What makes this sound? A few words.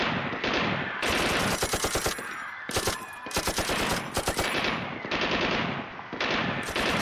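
machine gun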